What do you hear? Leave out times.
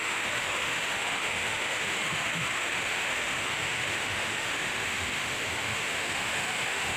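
Steady rushing roar of a waterfall, an even hiss of falling water that holds at one level throughout.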